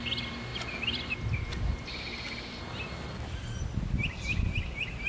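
Small birds chirping in short calls, with a quick run of about six chirps about four seconds in, over a low, uneven rumbling background noise.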